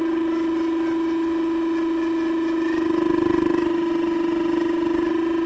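Radio-controlled excavator's small electric drive whining at one steady pitch as the arm and bucket move, swelling slightly about three and a half seconds in.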